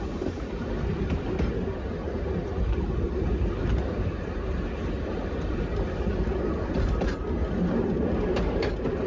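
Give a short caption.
Steam-hauled heritage passenger train running, heard from aboard its coaches: a steady rumble with irregular clicks and clacks of the wheels over rail joints.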